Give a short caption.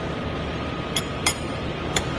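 Four-cylinder brake pad hot press running with a steady machine hum and a faint high whine, broken by a few sharp metallic clicks and knocks, the loudest late on.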